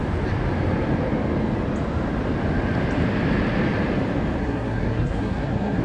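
Roller coaster train rumbling along its steel track, swelling to a peak about halfway through and then fading, over a steady low rumble.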